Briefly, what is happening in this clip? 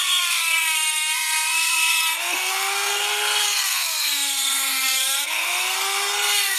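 Dremel rotary tool with a cut-off wheel spinning up to speed and cutting a slot into a metal bracket.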